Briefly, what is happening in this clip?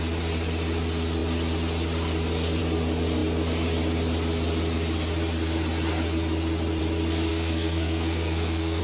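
Carpet-cleaning extraction wand and its hose-fed machine running steadily: a low machine hum under the rushing hiss of suction as hot water is sprayed and pulled back out of the carpet.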